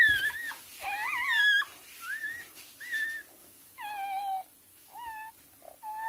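Newborn toy poodle puppies crying: about a dozen short, high-pitched cries, some of them overlapping.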